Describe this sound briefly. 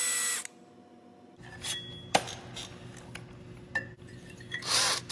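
Cordless drill with a center-drill bit cutting speed holes into the fins of a 1937 Harley-Davidson 45's aluminum cylinder head. It runs in short stretches.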